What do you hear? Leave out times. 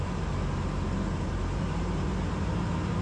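International Harvester 1486 tractor's six-cylinder turbo diesel engine running steadily under way.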